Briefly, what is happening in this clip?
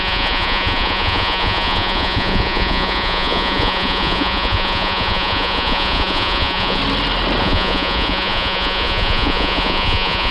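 Iveco Acco side-loader garbage truck's diesel engine idling, loud and steady.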